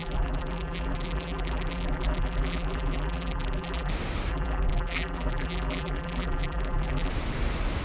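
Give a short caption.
Steady rushing noise of wind on the camera's microphone, with a low rumble that rises and falls in gusts.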